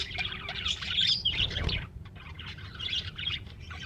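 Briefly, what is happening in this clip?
A flock of budgerigars chattering continuously in an aviary: fast, overlapping warbles, chirps and squawks, with a few brief lulls.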